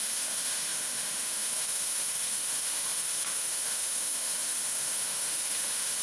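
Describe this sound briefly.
Sliced onions with garlic, chili and ginger sizzling steadily in a nonstick frying pan as they are stirred and scraped with a plastic spatula, with a few light clicks of the spatula against the pan.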